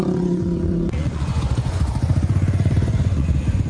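A steady engine hum, then after a cut about half a second in, a motorcycle engine running with a fast, even putter.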